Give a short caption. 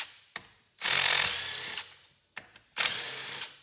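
DeWalt cordless impact driver loosening and spinning out cylinder-head bolts.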